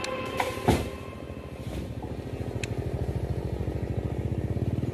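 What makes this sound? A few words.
chainsaw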